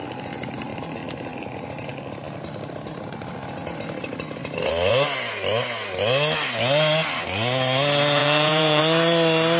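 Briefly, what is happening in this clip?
Husqvarna 395XP two-stroke chainsaw idling.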